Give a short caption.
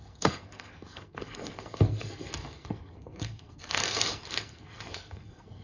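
Cardboard box and packaging being handled as it is opened: a few sharp taps and clicks.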